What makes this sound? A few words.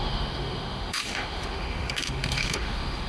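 air rifle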